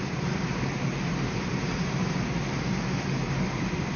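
Steady low hum with an even hiss, unchanging throughout: background room noise, with no distinct sounds of handling the fabric.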